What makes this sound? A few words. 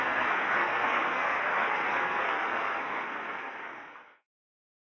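noise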